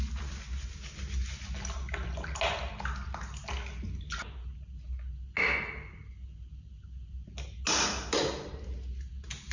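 Bath water in a plastic washtub sloshing and trickling as hands scoop it over a cat. Three sharper splashes or knocks stand out, spread through.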